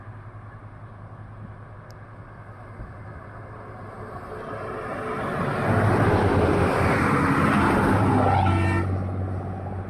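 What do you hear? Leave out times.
Hino coach bus passing close at highway speed: its engine and tyre noise build as it approaches, peak as it goes by, and drop in pitch as it pulls away.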